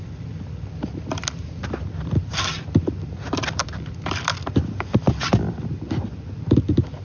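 A small bird pecking and rummaging through black sunflower seeds in a window feeder, making irregular clicks and taps on the seeds and the feeder, a few of them sharp. A steady low hum runs underneath.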